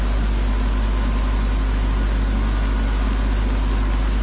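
Steady low hum under an even hiss, unchanging throughout, with no distinct events: the room's background noise, as from a fan or air conditioner and electrical hum.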